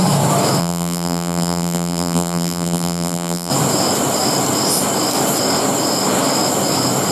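A cricket chirping steadily, short high chirps about two to three a second, with a faint steady high whine above it. A low hum underneath fades out about four seconds in.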